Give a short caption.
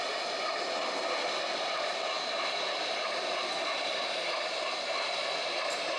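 Steady running sound of a steam train, an even rumble with hiss.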